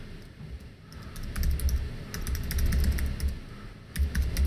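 Typing on a computer keyboard: a quick, uneven run of key clicks with dull low thumps underneath.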